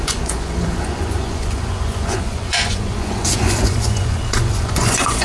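Light clicks and clinks of small carburetor parts being handled by gloved hands while the float bowl is taken off, with one sharper click a little under three seconds in.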